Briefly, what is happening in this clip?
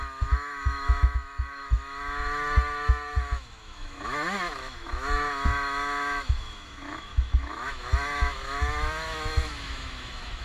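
50cc motocross bike engine revving high and dropping back again and again as it is ridden hard, its pitch climbing and falling with the throttle. Heard close up, with wind buffeting the microphone.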